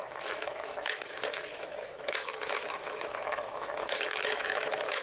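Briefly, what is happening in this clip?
A small plastic ball rolling round the tiers of a plastic ball-track cat toy as a cat bats it, a rattling rumble that comes and goes, with irregular sharp clicks as the ball knocks against the track.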